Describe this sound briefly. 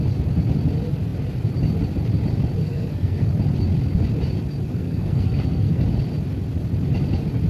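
Freight train wagons loaded with shipping containers rolling past, a steady low rumble.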